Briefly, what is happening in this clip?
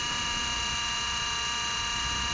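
Onboard motor whine and propeller noise of a small remote-controlled aircraft carrying the camera, a steady high-pitched drone whose pitch dips and recovers slightly a few times as it hovers.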